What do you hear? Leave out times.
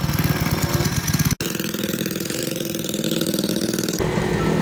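Small go-kart engine running as the kart is driven about, its level rising and falling as it pulls away and comes back, with a steady thin high whine over it.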